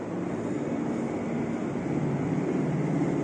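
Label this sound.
vehicle engine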